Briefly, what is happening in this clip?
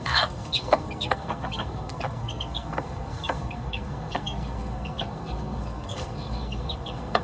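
A game hen clucking low to her young chicks, which peep in short high notes scattered throughout, with a few sharp taps from the birds on the ground.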